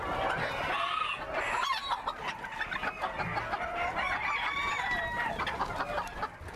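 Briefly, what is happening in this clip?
A flock of Crele Old English Game bantam chickens clucking and cackling continuously, many birds overlapping, with roosters crowing at times.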